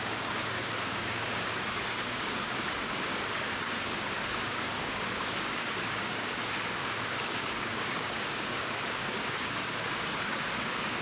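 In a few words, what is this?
ambient noise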